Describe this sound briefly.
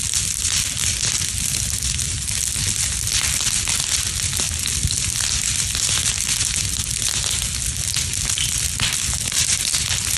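Large teepee-stacked log bonfire crackling, with frequent irregular sharp pops and snaps over a steady low rumble.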